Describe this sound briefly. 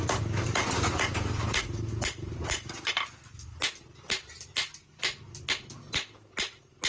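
Hand hammer forging a red-hot knife blade on a steel post anvil.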